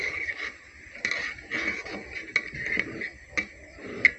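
Metal spatula stirring and scraping a sauce of chili paste and tamarind water around a wok, with a few sharp clinks of metal on the pan.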